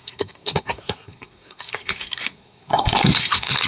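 A few light scattered clicks and taps of cards being handled, then, from about three seconds in, the dense, growing crinkle of a foil trading-card pack being torn open.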